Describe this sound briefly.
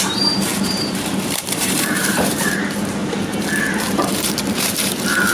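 Aluminium foil crinkling and rustling as hands press and fold it over the mouths of clay pots.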